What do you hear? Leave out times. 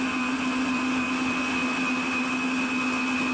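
Geepas electric stand mixer kneading atta dough in its steel bowl, its motor whining.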